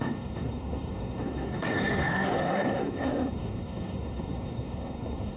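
Metal-on-metal handling of an ATV's rear axle parts as the brake disc is fitted onto the end of the splined axle shaft. A few light clicks, then a scrape of about a second and a half with a faint metallic ring, about two seconds in.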